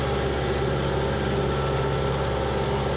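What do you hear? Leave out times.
Tractor's diesel engine running steadily under load, heard from the driver's seat, as the wheels churn through water and mud in a flooded rice paddy.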